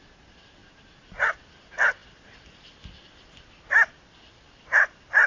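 A dog barking six times in short, irregularly spaced barks, the last three in quick succession.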